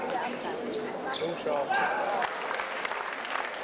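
Table tennis ball clicking back and forth off the bats and the table in a rally, with spectators' voices in the hall.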